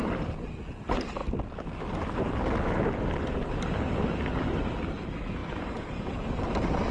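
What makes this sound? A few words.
wind noise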